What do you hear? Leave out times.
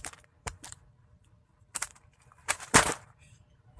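Plastic snack packaging crinkling and rustling in irregular bursts as it is handled.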